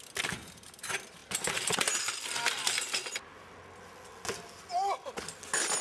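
A BMX bike and rider crashing on concrete: a dense run of metal clanks and knocks against the pavement, then after a lull a short shout and another cluster of impacts near the end.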